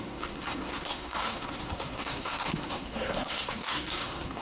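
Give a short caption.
Silver foil trading-card pack being torn open and unwrapped by hand.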